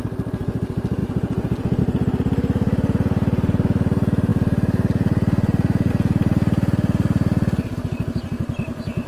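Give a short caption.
Small motorcycle engine running under way.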